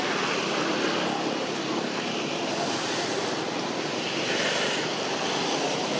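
Steady rushing outdoor background noise, swelling a little about three seconds in and again about five seconds in.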